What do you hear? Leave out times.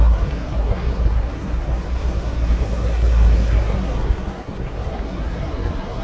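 Busy street sound.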